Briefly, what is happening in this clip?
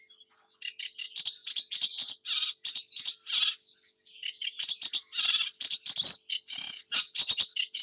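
Sedge warbler singing.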